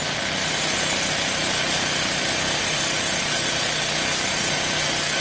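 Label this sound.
rock drill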